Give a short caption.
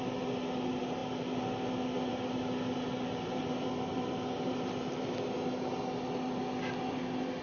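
Cooling fan of a Coors Light beer dispenser refrigerator running behind its vented grille: a steady mechanical hum with one strong low tone over an even whir.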